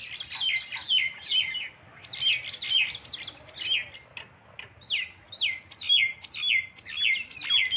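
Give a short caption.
Common mynas calling in dense runs of short, high, rapidly repeated calls, as two of them fight on the ground.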